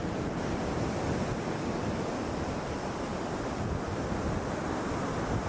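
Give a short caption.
Surf washing steadily onto a sandy beach, with wind rumbling on the microphone.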